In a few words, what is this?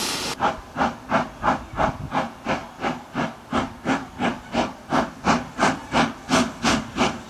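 steam locomotive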